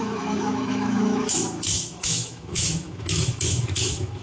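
Two Beyblade spinning tops, one of them Regalia Genesis, whirring in a plastic stadium; after about a second and a half they begin striking each other in a quick, irregular run of sharp clicks.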